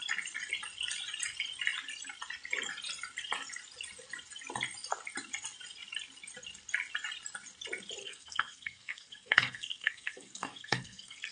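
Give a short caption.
Chicken drumsticks frying in hot oil in a pan.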